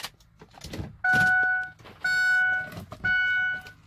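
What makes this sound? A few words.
warning chime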